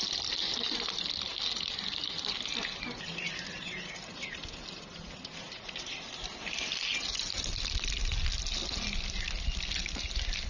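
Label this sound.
frying food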